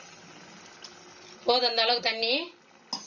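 Water poured from a vessel into a pot of thick chicken curry gravy, a steady pour lasting about two seconds, then a single short knock near the end.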